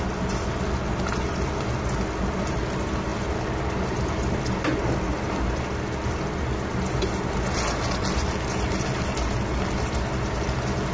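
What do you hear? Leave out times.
Thin-sliced beef frying in a stainless steel pan, its juices and fat sizzling and crackling steadily.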